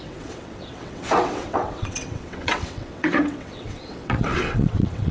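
A metal knife clicking against a wooden salad bowl a few times as chopped herbs, cucumber and salt are stirred. About a second before the end, a hand starts tossing the wet chopped salad, a soft, busy rustle.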